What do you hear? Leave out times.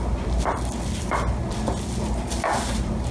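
Wooden rolling pin knocking against a cutting board while dough is rolled under plastic wrap: a dozen or so irregular knocks.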